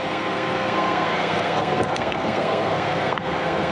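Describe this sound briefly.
Steady machine drone with several fixed steady tones in it, running unchanged throughout, with a few faint clicks on top.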